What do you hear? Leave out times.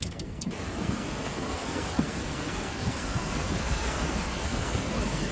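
A vehicle rolling over a gravel road, with many small stones crackling and clicking under the tyres over a low rumble.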